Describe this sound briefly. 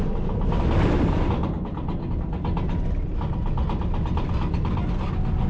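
Engine and road noise from inside a moving road vehicle: a steady low rumble.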